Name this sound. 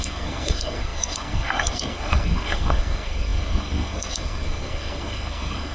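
computer mouse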